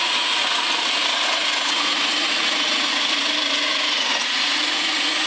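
Electric food processor running with a shredding disc, grating white cabbage and carrot pushed down the feed tube: a steady motor whine under the rasp of the vegetables being shredded. It switches on abruptly and cuts off abruptly.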